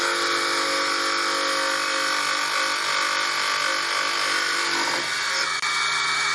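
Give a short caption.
Grinder spindle running a white cup grinding wheel with a steady whine.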